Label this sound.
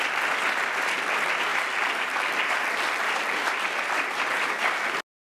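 audience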